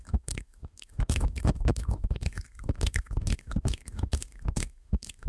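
Wet mouth sounds right against a handheld recorder's microphones: a rapid, uneven run of lip smacks, tongue clicks and licks on the mic.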